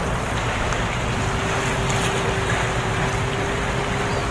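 Wind buffeting the microphone over sea water washing around a harbour pier, a steady noise with no distinct events. A faint, thin steady tone joins about a second in.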